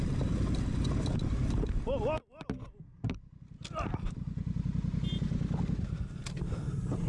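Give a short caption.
Honda Africa Twin's parallel-twin engine running at low speed on a rocky off-road descent, mixed with steady wind and tyre noise on the helmet camera.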